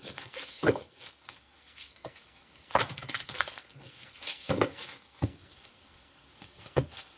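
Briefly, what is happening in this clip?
A deck of animal oracle cards being shuffled and handled by hand: a run of irregular short rustles and taps.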